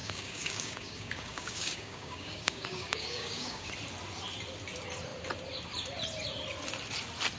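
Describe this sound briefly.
Birds chirping.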